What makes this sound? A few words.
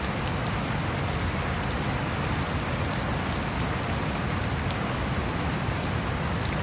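rain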